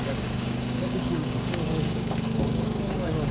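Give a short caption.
Truck engines running steadily under indistinct voices, with several sharp bangs.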